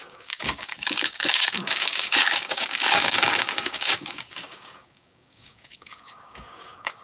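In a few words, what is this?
card pack wrapper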